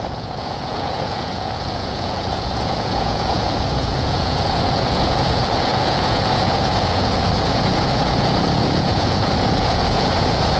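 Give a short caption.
Motorcycle and motorised tricycle engines running as they drive through floodwater, over a steady rush of heavy rain and splashing water.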